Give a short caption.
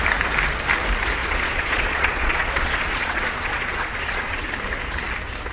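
Audience applauding.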